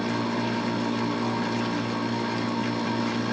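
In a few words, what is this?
air gun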